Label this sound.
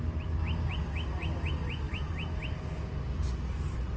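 bird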